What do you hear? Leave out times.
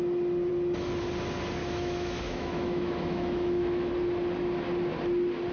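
Mobile grain-rolling lorry running steadily as it rolls barley, a continuous machine hum with one strong steady tone.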